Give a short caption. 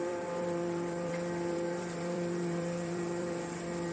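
Hydraulic metal scrap baler running, its hydraulic power unit giving a steady hum with a few even overtones while the press compacts a load of metal turnings.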